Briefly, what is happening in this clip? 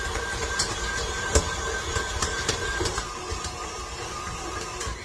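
Electric stand mixer running while it mixes a batch of flour tortilla dough: a steady motor whine with scattered light clicks.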